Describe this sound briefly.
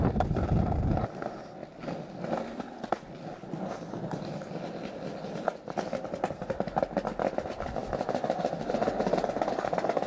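Skateboard wheels rolling over paving tiles: a steady, rough rolling noise with rapid clicks as the wheels cross the joints.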